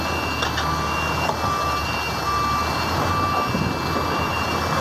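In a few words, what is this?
truck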